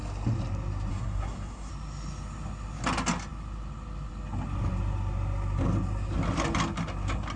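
JCB 3DX backhoe loader's diesel engine running steadily under load as the backhoe arm works. Two short noisy bursts break through, about three and six and a half seconds in.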